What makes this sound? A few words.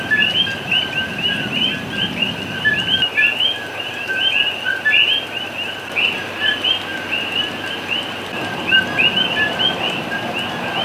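frog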